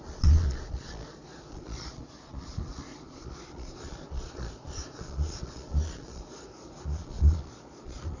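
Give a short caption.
A whiteboard duster rubbed in quick, irregular strokes across a whiteboard to wipe it clean, with dull thumps mixed in.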